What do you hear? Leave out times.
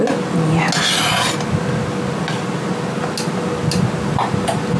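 Stainless steel kitchen tongs clicking and tapping as slices of grilled chicken are picked up and set on a plate.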